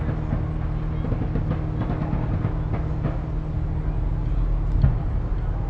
Washington Park, South Doctor Martin Luther King Junior Drive, Chicago, IL, USA - park sounds by pond with drums
Recorded after the Bud Biliken Day Parade, an African American festival in Chicago celebrating the start of the new school year.
10 August 2013, 15:00